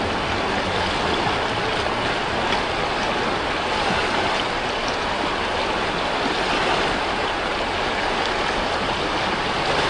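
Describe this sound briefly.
River water rushing steadily past.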